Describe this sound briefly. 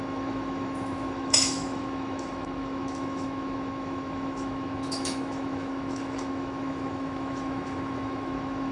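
Steady electric hum of a running appliance such as a fan, one low droning tone with its overtones.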